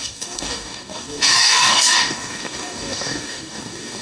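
Wrapping paper on a gift box being picked at and torn by small hands, with a short loud rip about one and a half seconds in and light crinkling around it.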